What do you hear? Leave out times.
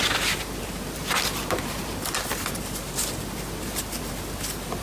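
Soft paper handling: a lace paper doily and old book pages being slid, lifted and pressed flat, heard as short, irregular rustles and crinkles with quiet gaps between them.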